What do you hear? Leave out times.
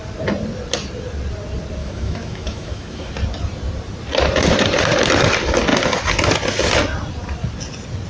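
Paper rustling and crinkling as a handmade paper blind bag is handled and opened.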